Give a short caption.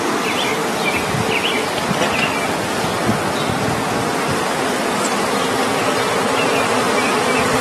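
Honeybee colony buzzing in a steady hum over the open hive.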